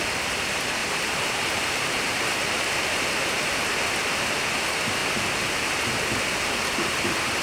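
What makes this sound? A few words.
water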